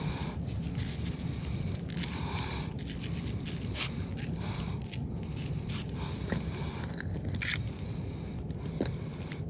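Oak wood fire crackling in a grill, with scattered sharp pops, a few louder ones late on, while spice shakers rattle as seasoning is shaken out.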